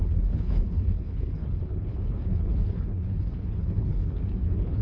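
Steady low rumble of a car driving on the road: tyre, road and engine noise inside the moving car.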